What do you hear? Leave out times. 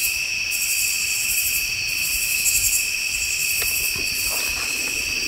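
Night chorus of crickets and other insects.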